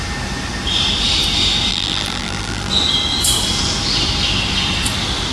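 African grey parrot calling: a raspy, hissing call starting about half a second in, a couple of short steady whistles around the middle with a sharp click, then another raspy call.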